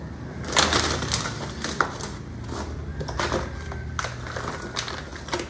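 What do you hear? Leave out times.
Irregular light taps and clicks of handling objects.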